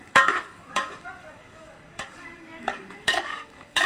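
Metal slotted spatula stirring grains in a large metal pot over a wood fire, scraping and knocking against the pot in irregular strokes, over a faint frying sizzle.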